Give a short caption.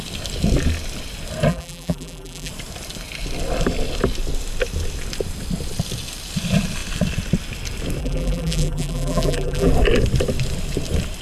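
Underwater handling noise on a camera housing: irregular muffled bumps and knocks as a speared octopus clings to the camera.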